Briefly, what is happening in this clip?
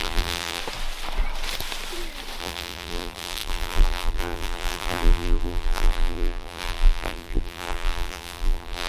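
Several people walking through deep dry leaf litter: a steady crackling rustle of crunching leaves.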